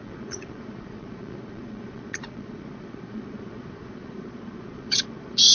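Male black francolin (kala teetar) calling: two faint short high chirps, then about four and a half seconds in it starts its loud, high call with a short note followed by a longer one.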